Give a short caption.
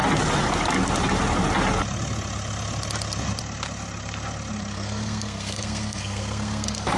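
Tractor engine sound running in several spliced stretches that switch abruptly.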